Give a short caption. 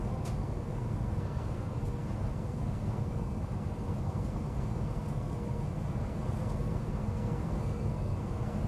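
Steady cabin noise of an Airbus A350-900 airliner descending on approach: an even, low rumble of airflow and engines with a faint steady hum, unchanging throughout.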